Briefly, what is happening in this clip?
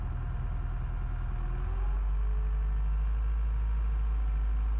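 Cat wheel loader's diesel engine running.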